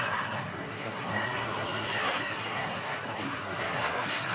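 Boeing 737-800's CFM56-7B turbofan engines at takeoff thrust during the takeoff roll: a loud, steady jet rush with a thin steady whine running through it.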